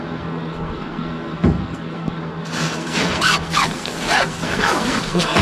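A zipper pulled in a run of quick rasping strokes from about two and a half seconds in, after a single knock, over a steady low hum.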